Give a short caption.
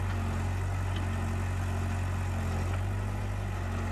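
Caterpillar 308B mini excavator's diesel engine running steadily, its note shifting slightly at times as the machine works.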